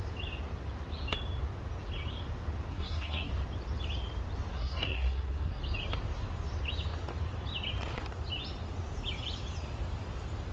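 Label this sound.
bird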